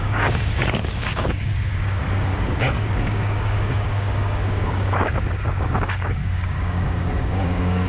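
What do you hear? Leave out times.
Yamaha XJ6N's inline-four engine running steadily under way, mixed with wind and road noise on the rider's microphone.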